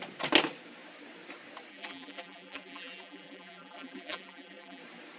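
Clicks and knocks of the metal clamp and knob fittings on a surgical arm support being adjusted by hand: a loud clatter under half a second in, then scattered lighter clicks.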